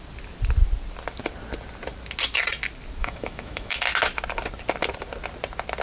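Clear plastic protective film being peeled off an aluminum TV remote: quiet crinkling and small clicks, with two louder crackling rips about two and a half and four seconds in, and a soft thump about half a second in.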